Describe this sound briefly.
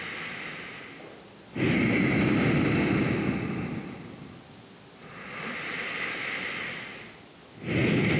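A man's deep, slow, audible breathing while holding downward dog: two full breath cycles.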